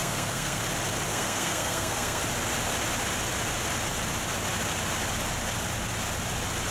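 Tour boat's engine running with a steady low hum under a constant rush of wind and water noise.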